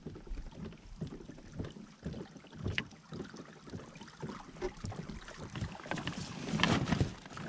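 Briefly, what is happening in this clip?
Paddling a Hobie kayak.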